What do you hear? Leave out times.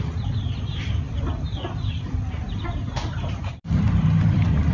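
Birds calling in the background: repeated short, falling chirps over a low hum, with a couple of sharp clicks.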